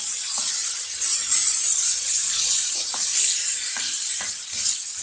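Sliced chicken frying in hot oil in a nonstick pan, a steady sizzle as it browns, stirred with a wooden spoon, with a few faint clicks.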